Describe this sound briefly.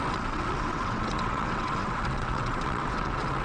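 Road and engine noise inside a moving car, picked up by a dashcam microphone: loud and steady, with a constant hum in it.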